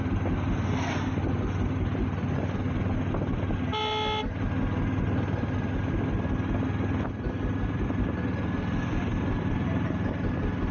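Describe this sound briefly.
Steady running noise of a motor vehicle in traffic.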